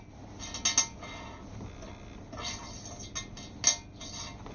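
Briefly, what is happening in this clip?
Cut pieces of steel flat bar clinking as they are set down and shifted on the workbench.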